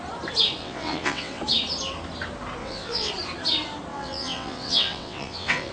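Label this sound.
birds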